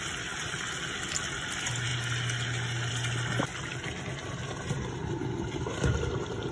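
Spiced chicken drumsticks sizzling in a stainless steel pan as water is poured in over them, then a sharp clink as the glass lid is set on near the end.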